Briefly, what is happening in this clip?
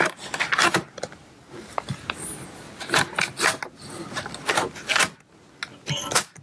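Metal clicks and rattles from the 1891 Fosbery slide-action shotgun being handled.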